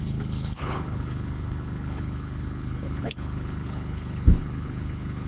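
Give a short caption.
A generator running with a steady low hum, with occasional short clinks and clatters of a pot and camp stove being handled.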